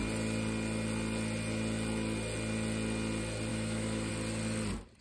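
Daisen DS-R1 industrial lockstitch sewing machine stitching through fabric, a loud steady run that comes up to speed at once and stops after about five seconds. The machine is being pushed harder than it should be.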